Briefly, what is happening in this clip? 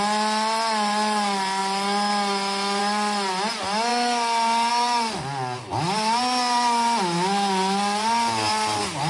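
Two-stroke chainsaw crosscutting a large log, engine running at high revs.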